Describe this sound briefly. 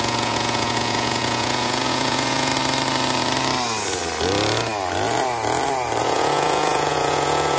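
Gas chainsaw running near full throttle while carving wood.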